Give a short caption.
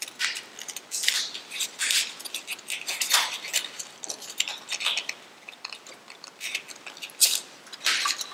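Tissue foil origami paper crinkling and crackling as hands fold, pinch and crease it: a faint, irregular run of short sharp crackles.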